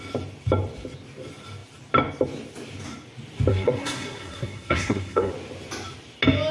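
Wooden rolling pin rolling and knocking on a stone countertop while dumpling wrappers are rolled out: irregular clacks several times a second over a low rolling rumble, with a louder clatter near the end.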